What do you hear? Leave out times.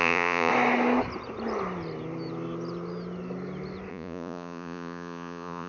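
Naturally aspirated 13B twin-rotor Wankel engine of a 1986 Mazda RX-7 FC under hard acceleration.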